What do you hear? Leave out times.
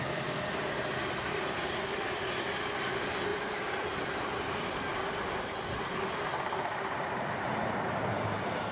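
Diesel-hauled freight train passing, its wagons rolling by steadily with wheel and rail noise.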